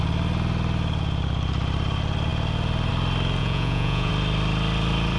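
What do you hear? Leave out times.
Harley-Davidson Sportster's air-cooled V-twin engine running steadily while the motorcycle cruises down the road.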